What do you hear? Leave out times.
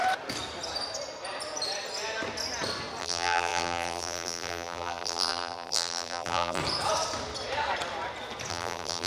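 Live court sound of an indoor basketball game: the ball bouncing on the wooden floor, shoes squeaking and players' voices, echoing in a large sports hall.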